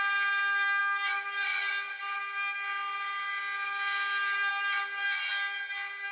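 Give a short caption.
Multi-head 4-axis CNC wood router running, its spindles giving a steady high-pitched whine while the bits carve the rotating wooden baluster blanks.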